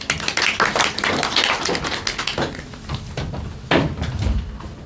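A small group of people clapping for about three seconds, thinning out, then a single thump about four seconds in.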